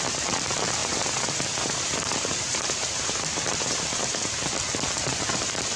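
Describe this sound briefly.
Heavy rain falling steadily on tree foliage, a dense patter of drops that holds at a constant level.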